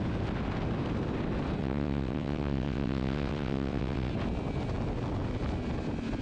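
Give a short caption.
2022 Yamaha R1's crossplane inline-four engine at full racing pace, heard from onboard with heavy wind buffeting on the microphone. Its pitch climbs again and again and drops back as it accelerates hard through the gears and slows for corners.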